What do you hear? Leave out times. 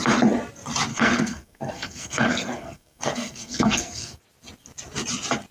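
Chef's knife slicing and dicing a tomato on a wooden cutting board: the blade knocks against the board in runs of a few quick cuts, with short pauses between runs.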